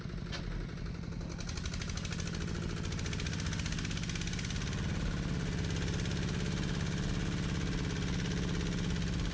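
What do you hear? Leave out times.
Two-wheel walking tractor's single-cylinder diesel engine running steadily under load as it pulls a loaded passenger trailer, a fast, even chugging that holds constant.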